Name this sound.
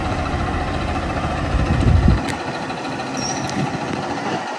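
garbage truck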